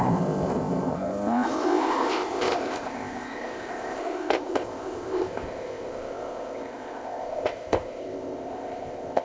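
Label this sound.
race car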